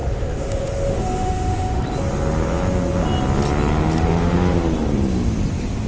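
Railway level-crossing alarm sounding two alternating tones, switching about once a second. A train passes close by at the same time, its rushing noise swelling to a peak about four and a half seconds in and then fading.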